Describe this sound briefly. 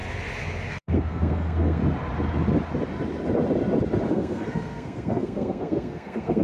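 Heavy trucks passing at highway speed, with steady tyre and engine noise.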